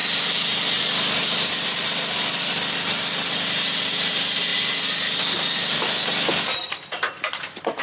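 A handheld power tool working a sandstone rock face gives a steady, dense hissing noise. It cuts off suddenly about six and a half seconds in, and scattered light clicks and taps follow.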